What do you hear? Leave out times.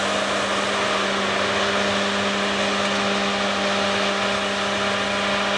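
John Deere X9 combine harvester working a wheat field.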